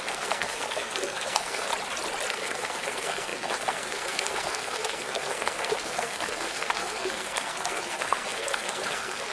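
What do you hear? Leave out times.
River water trickling and rushing along the hull of a wooden country boat: a steady, fine crackling hiss.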